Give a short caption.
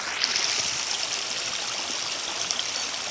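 Steady rushing of water flowing in a small stream or irrigation channel.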